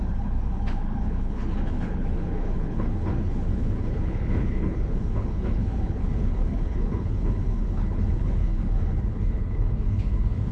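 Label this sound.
train horn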